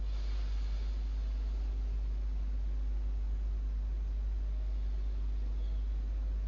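Steady low rumbling hum with a faint steady tone above it, unchanging throughout: background noise of the voice recording.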